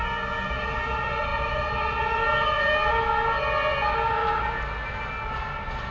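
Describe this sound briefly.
Several emergency-vehicle sirens sounding at once, their tones overlapping.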